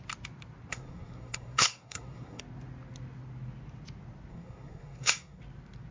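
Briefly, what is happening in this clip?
Metal clicks and clacks of an airsoft Beretta M92A1 CO2 blowback pistol being reassembled by hand as the slide is worked onto the frame. A run of small sharp clicks comes first.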